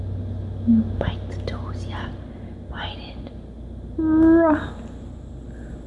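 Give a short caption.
A woman's wordless vocal sounds and whispering.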